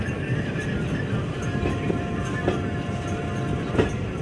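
Indian Railways passenger coach running along the track: a steady rumble of wheels on rail with irregular clacks over rail joints, the loudest about four seconds in.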